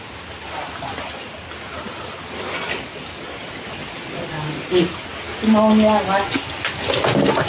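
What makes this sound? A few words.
running water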